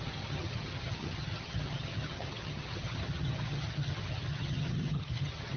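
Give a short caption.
Steady rushing of a stream's flowing water.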